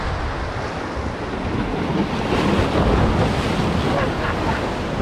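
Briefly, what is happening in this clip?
Ocean waves breaking and washing over the boulders of a rock jetty, a steady surf that swells and eases, with wind buffeting the microphone.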